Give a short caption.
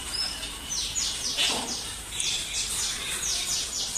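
A bird calling in the background.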